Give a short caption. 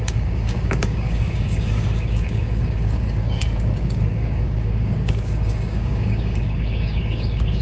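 A few faint clicks from handling and uncapping a JB Weld tube, over a low steady hum.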